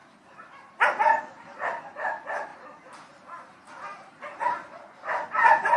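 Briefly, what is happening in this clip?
Dogs barking at a distance in irregular runs of short barks.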